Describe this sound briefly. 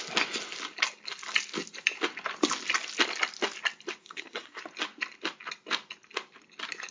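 Close-miked eating.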